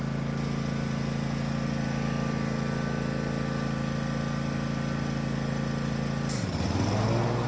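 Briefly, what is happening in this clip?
John Deere S240 riding mower's engine running steadily as the mower is driven.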